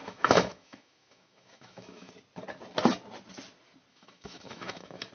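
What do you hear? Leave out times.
A cardboard subscription box being handled and turned inside out: irregular rustling, creasing and tearing of cardboard with scattered clicks and scrapes, stopping and starting in short bursts.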